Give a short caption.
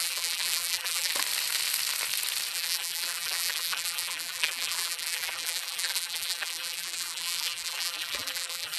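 Food frying in hot oil in a pan.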